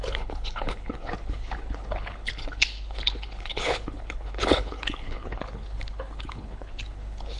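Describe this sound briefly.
Close-miked eating of a vegetable sausage stuffed with glass noodles and shredded vegetables: repeated wet bites, crunching and chewing.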